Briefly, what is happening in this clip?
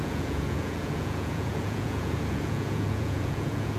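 Diesel-hauled passenger train standing at the platform, running steadily.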